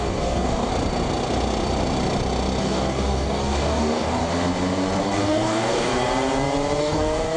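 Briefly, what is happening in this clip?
Junior Rotax 125 cc two-stroke kart engines running together in a bunched pack at low speed.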